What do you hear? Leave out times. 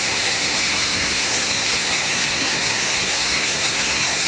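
Steady rushing of falling water from a waterfall and stream.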